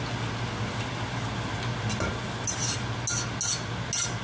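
A utensil scraping and knocking against a frying pan as cooked chicken is tipped out of it into a bowl. There is one knock about halfway through, then a quick run of short scrapes in the last two seconds.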